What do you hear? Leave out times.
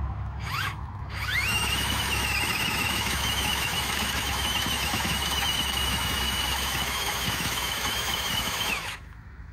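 Cordless drill driving a Power Planter auger into watered soil to bore planting holes, running with a high motor whine.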